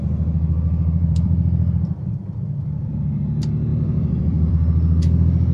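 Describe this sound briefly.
Semi truck's diesel engine pulling on the road.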